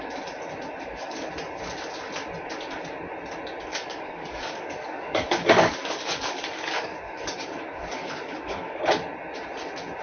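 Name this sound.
scissors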